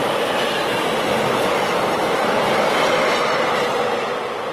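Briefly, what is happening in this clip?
Freight train of double-deck car-carrier wagons rolling past at speed.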